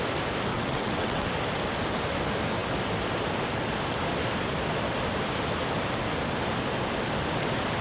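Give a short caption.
Whitewater rapids of a mountain river rushing over boulders.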